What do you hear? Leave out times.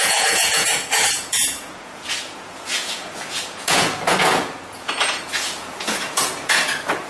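Hand hacksaw cutting a workpiece held in a bench vise: runs of rapid back-and-forth rasping strokes broken by short pauses.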